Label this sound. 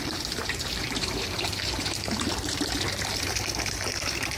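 running water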